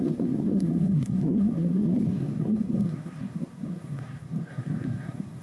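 Outdoor rumble on a phone microphone: low, uneven thuds and wind noise, loudest in the first half-second and fading after.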